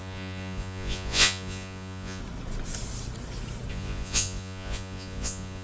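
Toy packaging being handled as an L.O.L. Surprise ball is unwrapped: a few scattered crackles and clicks, the loudest about one and a half seconds in, over a low steady hum.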